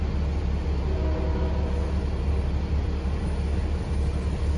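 Steady low rumble heard inside a transit bus as a passenger train rolls past outside the windows.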